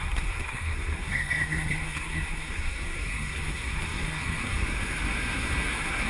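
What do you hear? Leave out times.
Steady wind and road noise over a bicycle-mounted action camera's microphone while riding in traffic, with a vehicle engine humming faintly underneath.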